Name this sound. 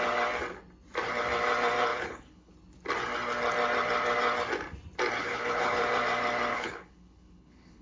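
citrus juicer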